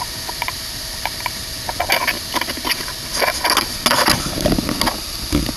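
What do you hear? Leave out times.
Motorboat under way across choppy water: a steady running hiss and hum.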